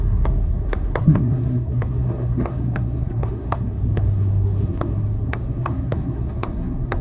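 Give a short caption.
Writing by hand: a string of sharp, irregular taps and scratches as the words are put down.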